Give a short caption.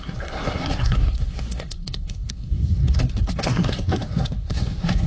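Wading through shallow water over stones and sweeping scoop nets through it: irregular splashing and sloshing.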